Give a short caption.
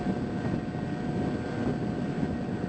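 Onboard sound of a Bix3 foam RC trainer plane in flight: wind rushing over the airframe, with the electric pusher motor's whine holding several steady tones that slide and step in pitch as the throttle changes.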